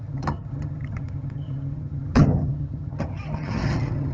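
A car engine idling, with a few light clicks, then a car door slammed shut about two seconds in and a second knock just after. Near the end the engine revs up and grows steadily louder.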